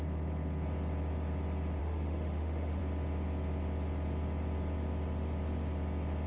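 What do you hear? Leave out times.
Pipistrel Virus light aircraft's Rotax 912 flat-four engine and propeller, heard inside the cockpit. It runs at low power.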